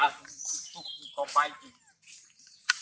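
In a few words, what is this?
voice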